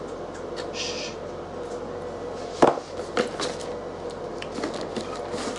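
Unboxing handling noise from a cardboard box and a carrying case: a short rustle about half a second in, one sharp knock about two and a half seconds in, then lighter taps and clicks. A steady faint hum runs underneath.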